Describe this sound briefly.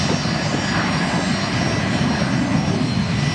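Gulfstream business jet's twin rear-mounted jet engines running at taxi power as it rolls past: a steady rumble with a thin, high whine over it.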